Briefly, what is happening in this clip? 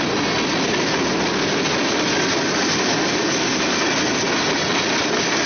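A freight train's cars rolling past close by at speed, a steady rumble of steel wheels on the rails.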